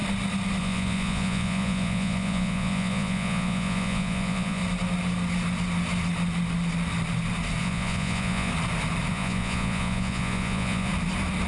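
Twin outboard motors of a 26-foot Talon custom catamaran race boat running at high speed with a steady engine note, over the rush of wind and water in the open cockpit.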